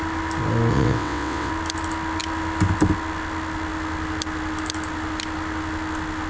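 A few faint computer mouse and keyboard clicks over a steady low electrical hum, with a soft knock about two and a half seconds in and a short low tone about half a second in.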